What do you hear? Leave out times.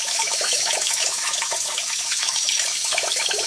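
Toilet flushing: a rush of water broken by gurgles and knocks.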